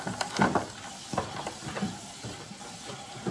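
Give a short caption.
Stiff clear plastic blister packaging crackling and clicking irregularly as hands twist and pry at it, trying to free a small action-figure accessory.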